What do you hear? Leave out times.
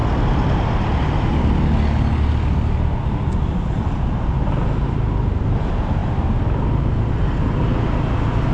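Steady riding noise from a Honda PCX 150 scooter under way: its single-cylinder engine running and road and traffic noise, unbroken throughout.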